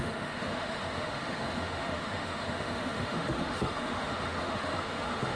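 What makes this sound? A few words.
box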